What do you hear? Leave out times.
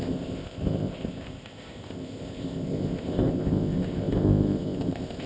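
Mountain bike riding fast down a dry dirt trail: heavy wind rumble on the microphone over the crunch and rattle of the tyres and frame, with scattered knocks over bumps.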